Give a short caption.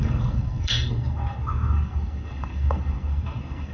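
A person taking a pill with water from a glass mug: a few sharp clicks from handling the glass, with soft sipping and swallowing, over a low steady room hum.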